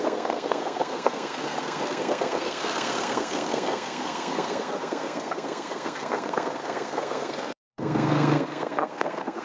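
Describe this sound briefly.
Motorbike and tuk-tuk engines running with road rumble, heard from a moving vehicle.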